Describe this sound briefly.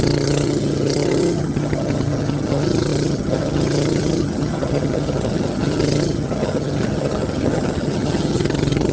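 Mini bike's small single-cylinder engine running under throttle while riding.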